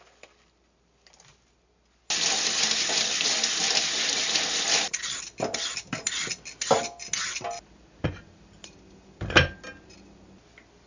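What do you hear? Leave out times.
Kitchen food-prep sounds.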